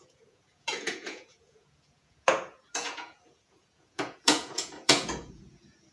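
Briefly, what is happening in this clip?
Small steel ladle clanking against a gas stove's burner grate as it is set down and positioned, about eight sharp metallic knocks in three groups, with a faint steady hiss after the last.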